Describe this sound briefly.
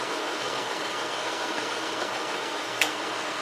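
Metal lathe running steadily, its motor and gear train humming, with a few sharp clicks.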